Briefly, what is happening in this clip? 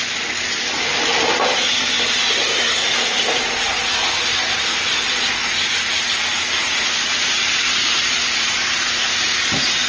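Battery-powered toy train running on its track.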